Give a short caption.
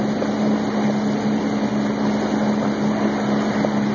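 Jet ski engine idling steadily, a low even hum that holds the same pitch throughout.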